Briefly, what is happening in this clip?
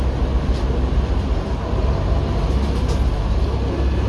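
Steady low background rumble with a few faint ticks.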